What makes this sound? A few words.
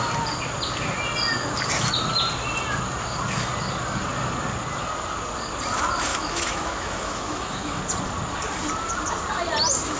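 rooster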